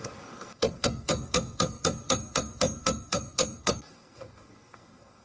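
Hammer tapping a tool into the steering wheel's stripped hex bolts: about a dozen sharp, even metallic blows, roughly four a second, stopping about three and a half seconds in.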